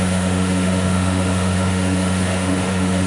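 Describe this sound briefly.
Brand-new Kubota DC-70 rice combine harvester running under load as it cuts and threshes rice. Its diesel engine gives a steady low drone, with an even rushing mechanical noise from the machinery over it.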